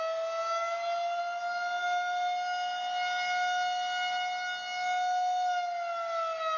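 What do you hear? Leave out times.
Federal Signal 2001-130 rotating outdoor warning siren sounding the attack signal, a wail.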